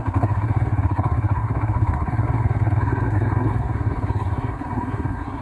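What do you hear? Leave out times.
Royal Enfield Himalayan's 411 cc single-cylinder engine running at low speed, pulling the bike through soft sand with a steady thump of firing pulses.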